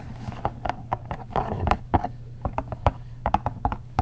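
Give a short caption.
Cardboard box of long wooden matches being handled and slid open, with close-up rustling and many small clicks, thinning out later.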